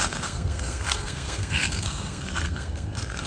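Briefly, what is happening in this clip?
Irregular crackling and clicking of twigs, bark and leaves as young monkeys climb and grab at a small tree, over a low rumble.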